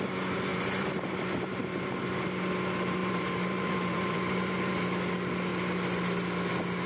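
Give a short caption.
Motorboat engine running at a steady towing speed, a constant drone, with wind buffeting the microphone and the wake rushing behind the boat.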